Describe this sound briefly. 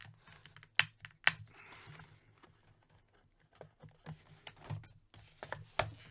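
Scissors snipping the thin ties that hold plastic toy parts to a cardboard box insert, amid the rustle and knock of the packaging and plastic pieces being handled.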